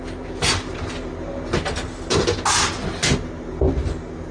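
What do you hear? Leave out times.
Wooden boards and sticks being shifted by hand, knocking and scraping against each other and a plywood wall in a series of irregular knocks.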